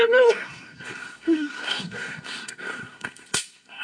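A bang snap (pop-it) going off with one sharp, very short crack about three and a half seconds in, after a couple of fainter clicks.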